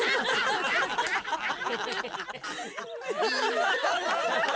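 Live audience laughing, many voices overlapping, dipping briefly about three seconds in before swelling again.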